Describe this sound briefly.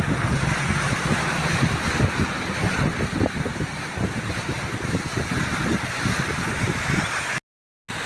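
A car driving through floodwater covering the road, its tyres throwing up a continuous rushing, splashing spray along with the vehicle's running noise.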